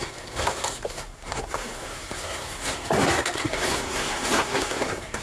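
Plastic rubbish bags and packaging rustling and crinkling as gloved hands dig through a dumpster's contents, irregular and uneven, with a louder scrunch about two and a half seconds in.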